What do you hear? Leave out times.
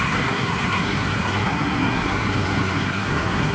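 Massey Ferguson tractor's diesel engine running steadily under load as it pulls a reversible plough through stubble.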